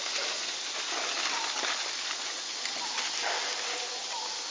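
Steady high-pitched hiss of outdoor ambience, with a few faint short chirps.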